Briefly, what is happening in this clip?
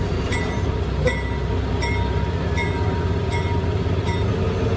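A train rolling behind a small diesel switcher locomotive: the engine runs steadily.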